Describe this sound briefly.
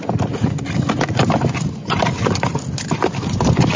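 Cardboard box being opened and handled by gloved hands: flaps rustling and scraping, with irregular knocks and taps.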